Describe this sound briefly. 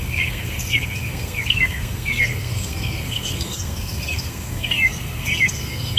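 Small birds chirping continuously, many short high chirps overlapping in a busy chorus, over a steady low rumble.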